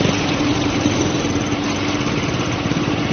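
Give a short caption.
Busy road traffic: the engines of cars and motorcycles running in a steady mix.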